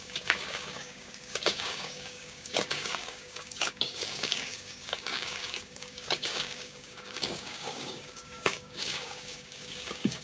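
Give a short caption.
Thick ground urad dal batter being beaten by hand in an aluminium bowl.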